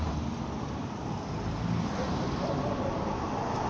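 City street traffic: a steady wash of car engine and tyre noise from vehicles passing close by.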